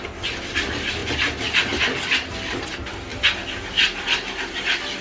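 A bundle of chopsticks scraping and stirring ground chicken around a non-stick frying pan in quick strokes, about three a second, breaking the meat into fine crumbs for chicken soboro.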